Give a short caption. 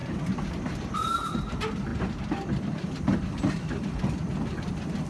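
Narrow-gauge steam locomotive running along the track, with a steady low rumble and the knocking clatter of wheels and couplings.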